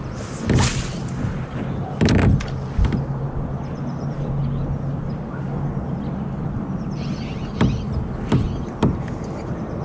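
Clunks and knocks of fishing gear being handled against a plastic fishing kayak, the loudest about two and a half seconds in, then three sharp clicks near the end, over a steady low hum.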